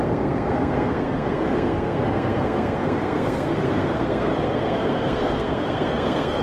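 Metro train arriving at the platform: a steady loud rumble, with a high steady whine coming in about halfway through as it pulls in.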